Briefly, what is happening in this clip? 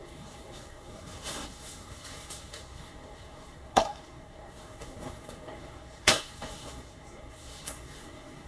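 Trading cards and hard plastic card holders being handled, giving a few separate clicks and taps of plastic.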